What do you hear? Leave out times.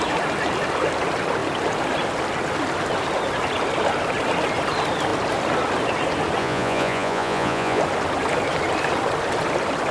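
River water flowing over a shallow, rocky riffle: a steady, even rush of moving water.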